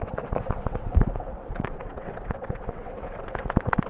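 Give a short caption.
A rapid, irregular patter of small clicks and taps.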